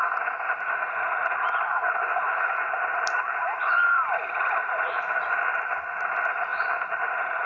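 HF amateur transceiver's speaker hissing with sideband band noise while the tuning dial is turned in search of a clearer frequency. About four seconds in, a whistling tone glides up and back down as a signal is tuned past.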